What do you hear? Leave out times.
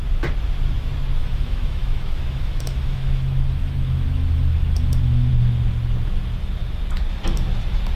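Scattered clicks at a computer: a few isolated clicks.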